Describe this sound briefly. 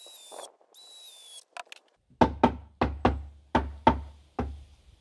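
Mallet knocking a 1-inch timber board into place in a wooden hutch frame.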